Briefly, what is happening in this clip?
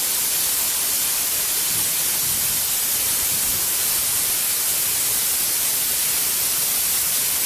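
Handheld plasma cutter's arc hissing steadily as the torch cuts through a metal sheet.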